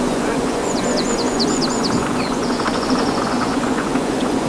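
A small bird singing: a quick run of about seven high repeated notes a second or so in, ending in a short buzzy trill, over steady outdoor background noise.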